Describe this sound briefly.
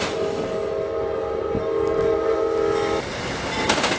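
Freight train of autorack cars rolling past, the wheels clicking steadily over the rail joints.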